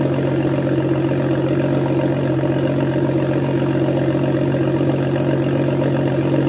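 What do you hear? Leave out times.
BMW 135i's turbocharged inline-six cold-starting through a REMUS quad-tip exhaust.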